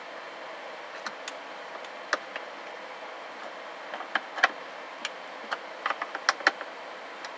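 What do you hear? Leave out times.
Irregular small clicks and ticks of a screwdriver turning screws to fasten a speaker into the plastic ceiling panel of a loader cab.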